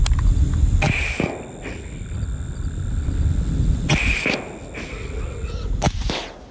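Three shots from a suppressed hunting rifle, spaced roughly three and two seconds apart, each a sharp crack followed by a short echo.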